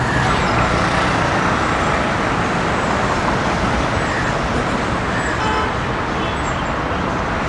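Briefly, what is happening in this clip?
Steady noise of busy city road traffic: engines and tyres running together, with a few short car-horn toots.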